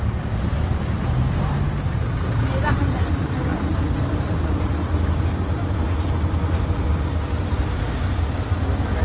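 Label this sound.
vehicle engine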